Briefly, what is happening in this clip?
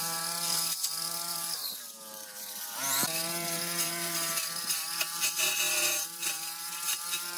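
Backpack brush cutter's small petrol engine running at high throttle.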